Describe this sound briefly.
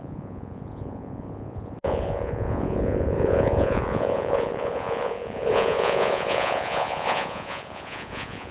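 Jet engine noise from a Blue Angels F/A-18 Super Hornet flying overhead: a steady roar that swells and eases.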